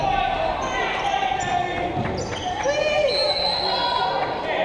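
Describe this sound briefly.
Basketball game in a gym: a basketball bouncing on the hardwood court, with voices of players, coaches and spectators calling out throughout, echoing in the hall.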